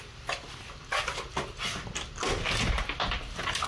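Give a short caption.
Footsteps and the knocks and clunks of a door being handled while walking through a doorway, irregular clicks with a few louder knocks spread through, over a steady low hum.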